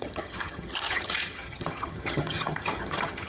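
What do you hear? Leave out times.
Taped cardboard parcel being pried and pulled open by hand: irregular crinkling and crackling of packing tape and cardboard, with a few sharper clicks.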